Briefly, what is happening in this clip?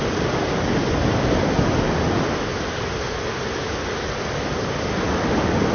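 Thunderstorm ambience.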